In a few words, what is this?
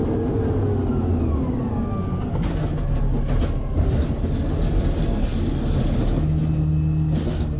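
garbage truck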